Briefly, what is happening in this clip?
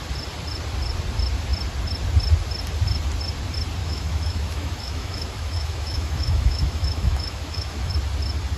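Ram pickup truck's engine running as it creeps along a dirt trail, a low rumble that grows louder as it comes closer. Over it an insect chirps steadily.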